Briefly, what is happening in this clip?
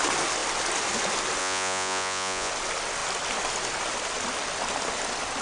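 Water running steadily in a stream.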